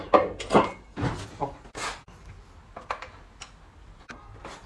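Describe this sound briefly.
Metal bolts and parts clinking and knocking against an aluminium transmission case during reassembly: scattered, irregular sharp clicks.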